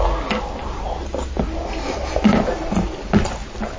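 Mouth sounds of a person chewing a handful of rice: a series of short clicks and smacks, the loudest about halfway through.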